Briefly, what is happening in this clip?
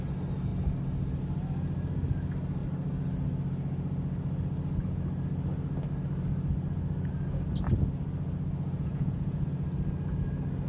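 Steady low drone of a fishing boat's machinery running.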